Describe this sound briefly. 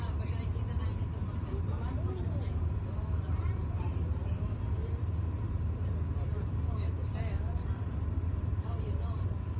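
Boat engine running with a steady low drone as the boat cruises.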